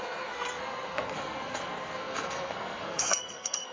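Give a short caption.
Railway turntable slowly turning with steam locomotive 8630 on it.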